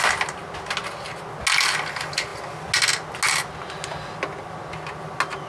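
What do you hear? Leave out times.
Small screwdrivers and hand tools being rummaged through and handled.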